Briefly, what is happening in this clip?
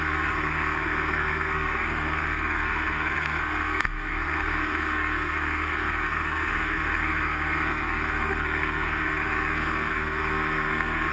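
Light single-engine piston airplane's engine and propeller running steadily in flight, heard from inside the cockpit.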